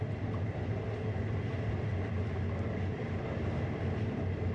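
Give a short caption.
Running noise of a moving passenger train heard from inside the carriage: a loud, steady low rumble of wheels on the rails.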